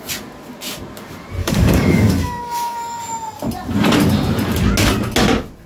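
A sliding door being moved: two long rolling scrapes with a brief steady squeal between them, then two sharp knocks close together near the end.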